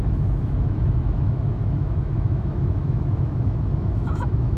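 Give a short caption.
Steady low rumble of road and engine noise inside a car cruising at freeway speed.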